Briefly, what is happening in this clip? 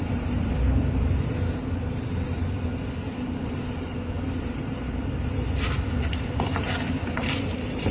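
A hand wire brush scrubbing a bus's bare rear wheel hub and studs in quick, regular strokes.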